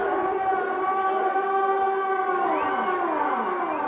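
A siren-like wail: one loud pitched tone holds steady, then slides down in pitch about three seconds in.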